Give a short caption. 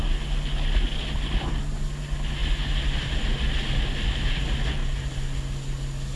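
Personal watercraft engine running steadily at cruising speed.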